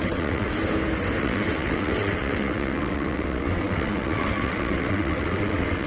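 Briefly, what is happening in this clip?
Workshop machinery running steadily, a constant low hum and rumble.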